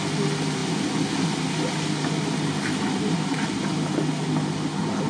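A steady background hum with a low drone, like a motor running, over even ambient noise.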